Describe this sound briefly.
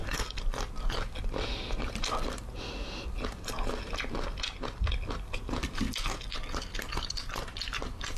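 Close-up crunching and chewing of crisp snake fruit (salak) flesh, a rapid, irregular run of sharp crunches.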